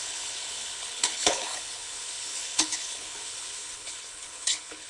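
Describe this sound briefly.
Chicken pieces sizzling in hot oil in a pressure cooker pot, the sizzle slowly dying down, while a metal ladle stirs them and knocks against the pot about a dozen times.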